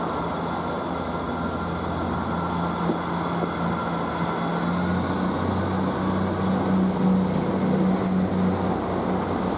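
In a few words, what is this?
diesel train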